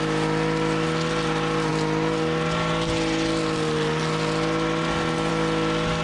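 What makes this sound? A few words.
string trimmer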